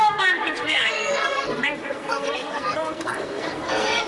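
Several people talking over one another: loud, overlapping chatter with no single clear speaker.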